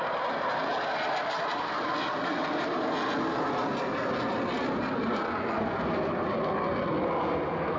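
Belgian Air Force F-16's single turbofan engine at high power, a loud, steady, rough jet noise with a crackle as the jet pulls up into a climb with afterburner lit.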